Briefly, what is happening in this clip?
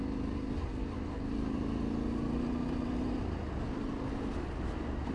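Yamaha Ténéré 700's parallel-twin engine running as the motorcycle rides on a gravel road. It holds a steady note that dips and rises a little with the throttle, over a constant low road and wind rumble.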